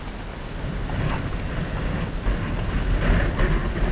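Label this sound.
wind noise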